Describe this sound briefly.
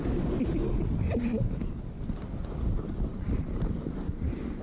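Sled runners scraping and hissing over packed snow at speed, mixed with wind rushing over the microphone.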